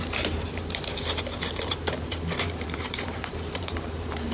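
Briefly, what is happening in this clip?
A small sheet of paper being folded and tucked by hand: faint rustling and creasing with scattered sharp little crackles, over a low steady hum.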